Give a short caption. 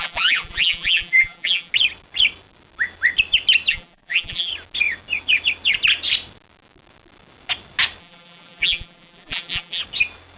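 Pet budgerigar chirping and warbling in quick runs of short, gliding chirps.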